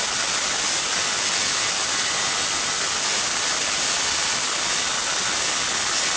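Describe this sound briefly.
Large Tesla coil firing continuously, its sparks making a loud, steady, unbroken hissing noise.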